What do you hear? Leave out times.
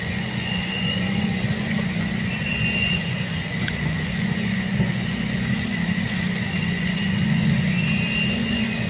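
Outdoor ambience of a shaded tropical coffee garden: a steady high insect drone at several pitches.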